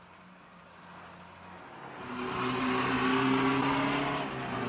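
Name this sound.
truck engine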